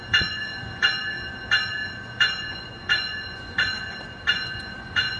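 Metrolink diesel locomotive's bell ringing at a steady pace, about eight strokes roughly 0.7 s apart, each ringing on and fading before the next, over the low rumble of the train rolling into the station.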